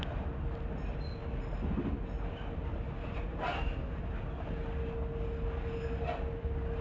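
Log flume lift-hill conveyor hauling the boat uphill: a steady mechanical rumble with a steady hum that strengthens in the second half. There are a few short clanks, the loudest about three and a half seconds in.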